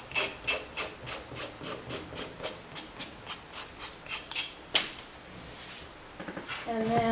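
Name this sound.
nail file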